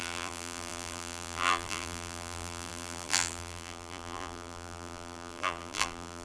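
Boondhi (gram-flour batter drops) sizzling steadily in hot oil in a stainless steel kadai while a perforated steel ladle scoops them out three-quarters cooked. The ladle scrapes and clinks against the pan a few times.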